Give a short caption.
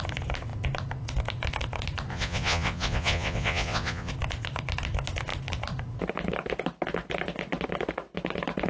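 Fast typing on a Lofree Edge gasket-mounted low-profile mechanical keyboard with Kailh POM 2.0 switches and stock PBT keycaps: a dense run of soft clacks with a few short pauses.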